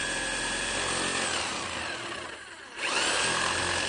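Corded power saw cutting through a wire fence panel. Its motor whines up to speed and runs steadily, winds down about one and a half seconds in, then starts up again about three seconds in.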